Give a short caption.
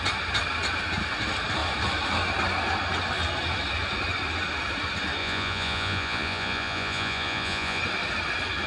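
Freight train of covered bogie coal hopper wagons rolling past: a steady rumble and rail noise.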